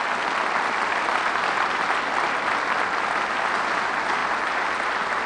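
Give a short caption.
Audience applauding.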